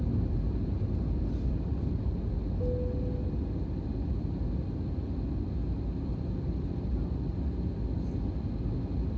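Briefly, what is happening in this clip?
Steady cabin noise inside an Airbus A320-214 on descent: a low rumble of airflow and its CFM56 turbofan engines, heard from a seat beside the wing.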